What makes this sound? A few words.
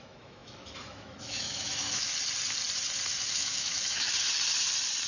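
frying steak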